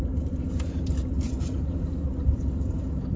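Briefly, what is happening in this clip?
Steady low rumble of a car idling, heard inside the cabin, with a few faint clicks of food and wrappers being handled.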